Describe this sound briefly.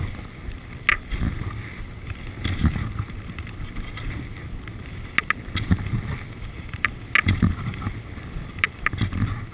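Skis sliding over packed snow, a steady low rumble and hiss, broken by many irregular sharp clicks and knocks.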